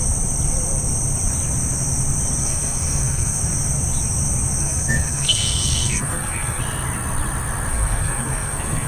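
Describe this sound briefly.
Steady high-pitched insect chorus, like crickets or katydids, over a low wind rumble.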